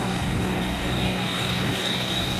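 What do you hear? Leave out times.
An engine running steadily.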